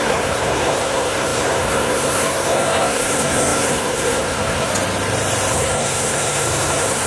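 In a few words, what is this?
spray gun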